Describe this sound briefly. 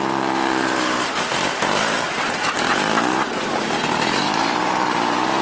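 Small vintage snowmobile engine running under way, heard from the seat while riding. Its pitch rises and falls several times as the machine speeds up and slows.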